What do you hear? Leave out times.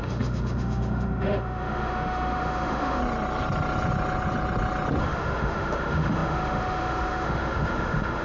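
Toyota SUV engine idling steadily, its hum stepping slightly in pitch a couple of times.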